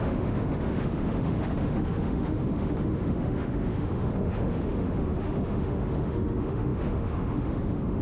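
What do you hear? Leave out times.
Steady wind rumble on the microphone over road and engine noise from a vehicle driving at speed.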